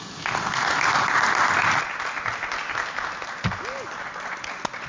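Audience applauding. The clapping starts about half a second in, is strongest for about a second and a half, then thins out and fades away.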